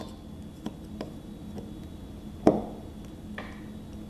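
Snap ring pliers working a snap ring onto a rocker arm trunnion: a handful of small, sharp metallic clicks spread out, the loudest about two-thirds of the way through, as the ring is worked into its groove.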